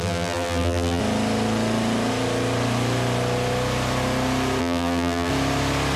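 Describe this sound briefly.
1977 Datsun 620's 1.5-litre four-cylinder engine at full throttle on a chassis dyno during a power run, its revs climbing slowly under load.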